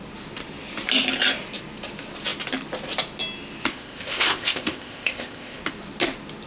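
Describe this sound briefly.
Cutlery clicking and scraping: a metal spoon dipping into a plastic bowl of macaroni soup and a fork on a plate, many small taps throughout.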